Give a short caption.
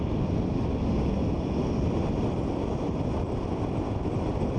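Car driven at track speed, heard from inside the cabin: a steady mix of engine, tyre and wind noise.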